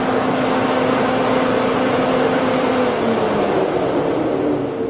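Flex-a-lite Black Magic 188 electric radiator cooling fan running at full speed, a loud rush of air with a steady hum. About three seconds in it begins winding down, its hum falling in pitch and the rush fading.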